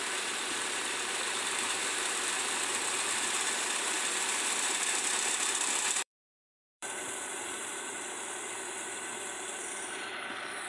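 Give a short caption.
Combine harvester running steadily while cutting rice, its engine and threshing machinery making a dense, even mechanical noise.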